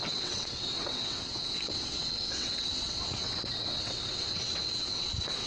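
A steady, high-pitched insect chorus in woodland, with faint scattered footsteps on a forest trail.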